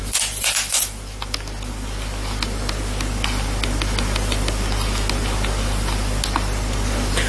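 Steady low hum of room tone, with a few sharp clicks in the first second and faint scattered ticks after.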